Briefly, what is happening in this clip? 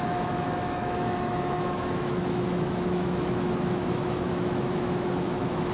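Open-deck ambience on a large car ferry: a steady rushing of wind and sea with a low, steady machinery drone.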